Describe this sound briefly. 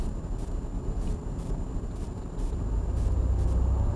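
Car engine and road rumble inside the cabin as the car pulls away from a stop sign and picks up speed.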